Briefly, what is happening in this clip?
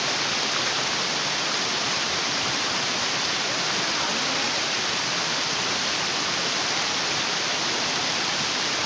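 Shallow stream running over smooth rock slabs and spilling down small cascades between boulders: a steady, even rush of water.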